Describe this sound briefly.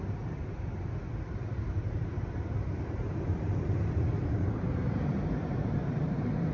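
Car wash tunnel's overhead blower dryers running, heard from inside the car.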